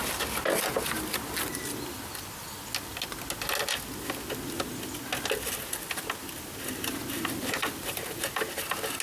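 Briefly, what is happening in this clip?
Irregular clicks, taps and light knocks of hand work as the plastic auxiliary drive belt cover is handled and fitted around the crankshaft pulley.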